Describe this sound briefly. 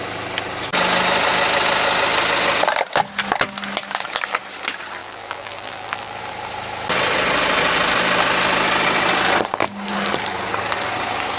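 Car idling as it creeps forward, its tyre crushing plastic toy trucks again and again. There are five bursts of cracking and snapping plastic over a steady engine hum.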